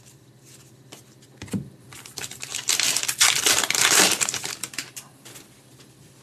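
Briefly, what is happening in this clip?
A trading card pack's wrapper being torn open and crinkled by hand, in two bursts.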